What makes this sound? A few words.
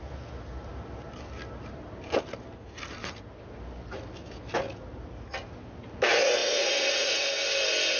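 miter saw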